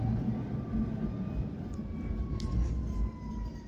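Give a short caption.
Tram running along the street, heard from inside the car: a steady low rolling rumble with a faint electric motor whine that falls slowly in pitch.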